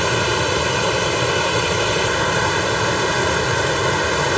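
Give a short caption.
River in spate: a steady, unbroken rush of floodwater.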